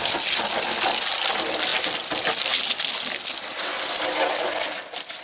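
Water spraying onto a car's bodywork during a wash: a steady hissing spray that fades out near the end.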